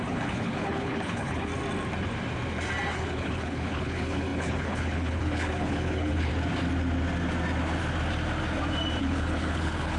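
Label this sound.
train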